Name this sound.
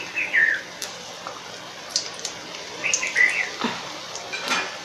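bird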